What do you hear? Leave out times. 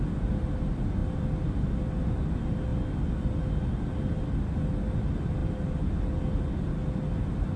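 Airliner cabin noise in flight: a steady deep rumble with a faint even hum above it, unchanging throughout.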